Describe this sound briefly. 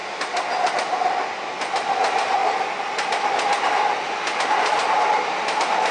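Electric train running past on the station tracks, its wheels clicking over rail joints.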